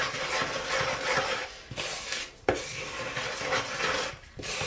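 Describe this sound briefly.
Wooden spoon stirring dry self-raising flour and caster sugar in a plastic mixing bowl: a dry scraping rustle in strokes, broken by several short pauses.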